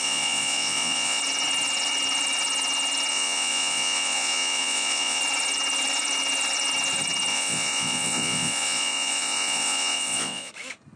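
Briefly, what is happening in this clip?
Cordless drill running at slow speed, turning a vacuum-brazed diamond core bit through a granite slab with water in a suction ring.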